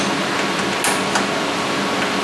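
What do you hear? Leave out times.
Sharp metal clicks, about six at irregular intervals, from a hand tool tightening the mounting bolts of a wall-mounted CT-simulator laser housing.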